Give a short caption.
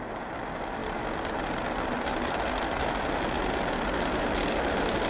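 Rocket engine thrust from a lander's landing thrusters during descent and touchdown.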